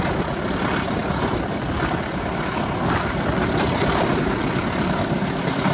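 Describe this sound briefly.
Diesel engine of a CC203 diesel-electric locomotive running steadily under load, heard from the train it is pulling, mixed with the steady noise of the moving train.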